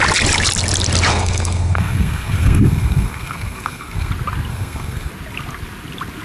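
Water splashing in the shallows as a small caught fish is put into a keepnet, for about two seconds. Then faint outdoor riverbank ambience with one dull thump.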